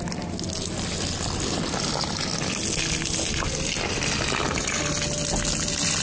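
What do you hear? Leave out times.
Water poured from a plastic can in a steady trickle, splashing onto dry soil around a sapling.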